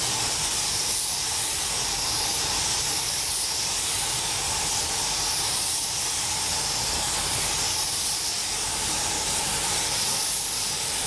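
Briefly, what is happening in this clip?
Compressed-air paint spray gun spraying clear coat.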